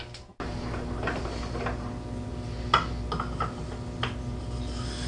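A few light clicks and knocks of a wooden go/no-go gauge ring being handled against a turned wood pipe and the metal lathe, the loudest about three seconds in. Near the end a soft rubbing hiss builds as the ring slides onto the pipe.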